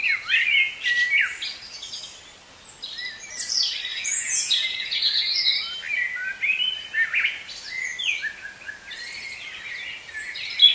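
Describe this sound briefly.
Songbirds chirping and twittering in busy bouts of quick, high notes, with quieter stretches between.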